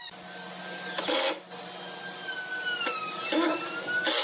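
Small handheld rotary tool running with a motor whine whose pitch wanders up and down as it works into wood. Three short, louder rasping bursts come as it bites: one about a second in and two near the end.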